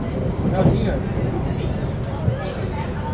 Departure to Heist-aan-Zee Lane 12 Gent Sint-Pieters - mens trein
ZOOM H2 recorded with 4 mics to 2 channels